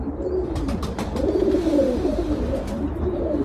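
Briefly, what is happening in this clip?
Several domestic pigeons cooing without pause, their rising-and-falling coos overlapping one another, with faint high chirps above them and a few sharp clicks.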